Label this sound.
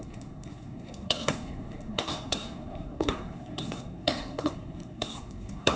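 spoon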